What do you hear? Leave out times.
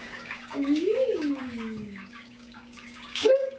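Water pouring from a bath toy onto a child and splashing into the bathwater of a bathtub.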